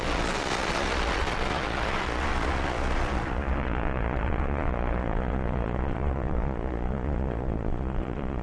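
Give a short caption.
A low, steady rumble that builds in loudness, a dramatised volcanic eruption rumble.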